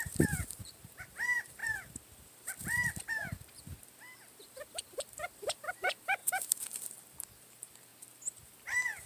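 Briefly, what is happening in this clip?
Quail calling softly while feeding.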